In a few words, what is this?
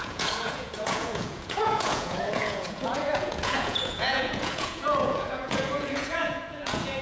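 badminton racket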